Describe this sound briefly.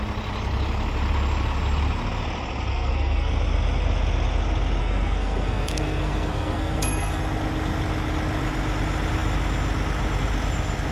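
Diesel semi tractor engine running at low speed as the truck pulls its long flat trailer slowly across the lot, with a steady low rumble.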